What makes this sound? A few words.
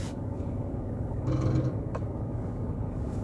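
vehicle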